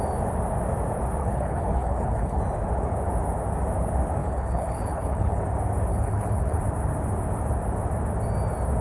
Late night at the city edge
Dark and atmospheric trains, insects and distant traffic at the rural edge of Prague.